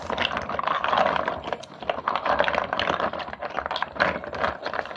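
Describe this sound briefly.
Giant African land snails (Achatina marginata) being washed by hand in a plastic bowl.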